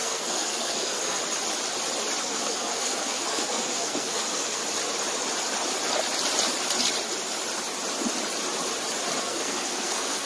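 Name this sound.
stream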